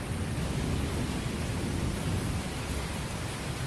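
Steady rain falling, an even hiss with a low rumble underneath that swells near the end.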